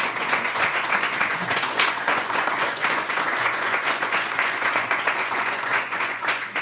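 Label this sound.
applause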